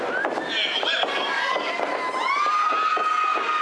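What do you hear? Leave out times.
Small crowd of spectators shouting and calling out at a wrestling match, with several voices overlapping.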